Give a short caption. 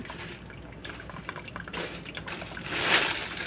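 Water from a circulation hose pouring and trickling into a basin of liquid.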